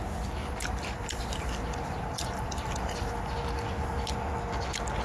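Person chewing a cherry: a handful of short, sharp mouth clicks over steady low background noise.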